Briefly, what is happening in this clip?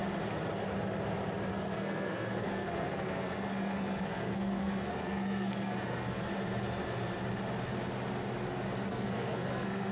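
Liebherr R 996 mining excavator running under load as it loads a haul truck: a steady, deep machinery drone, with a faint, slightly wavering high whine on top.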